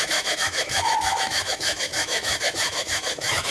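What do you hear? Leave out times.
Grilled coconut flesh grated on a flat stainless steel hand grater into a glass bowl, in fast, even rasping strokes.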